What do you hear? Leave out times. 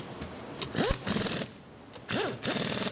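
Pneumatic impact wrench tightening the cylinder head nuts of a 125cc motorcycle engine. It runs in three short hammering bursts, each spinning up and winding down in pitch.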